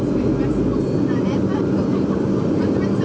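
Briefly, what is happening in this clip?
Steady cabin noise inside a jet airliner descending on approach: a continuous low drone of engines and rushing air.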